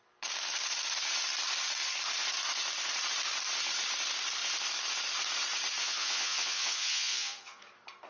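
Homemade .177 BB air cannon firing full auto on 450 psi high-pressure air: about half a second in, a loud, rapid, unbroken stream of shots begins, with the steel BBs striking an aluminium pop can and the backboard. It runs for about seven seconds, then tapers off to a few scattered shots.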